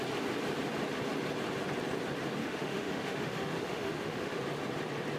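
A 4 m self-propelled compost turner working through a compost windrow: its engine and turning drum make a steady, even mechanical noise mixed with the rush of churned compost.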